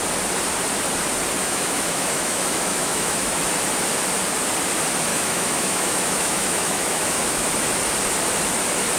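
Fast-flowing river rushing over rocks in white-water rapids: a steady, even rush of water.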